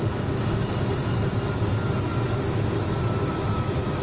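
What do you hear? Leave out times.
Simulated Airbus A320 cockpit sound from a full flight simulator on final approach: a steady, loud, low jet engine and airflow rumble, with a faint high whine that slowly drops in pitch.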